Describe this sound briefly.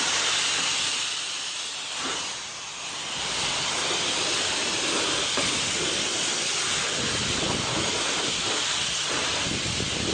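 Self-serve car wash high-pressure wand spraying a truck.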